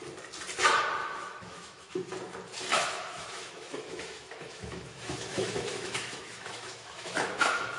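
Plastic bag and cardboard packaging rustling and scraping as a boxed speaker set is handled, with three loud sharp sounds: about a second in, about three seconds in, and near the end.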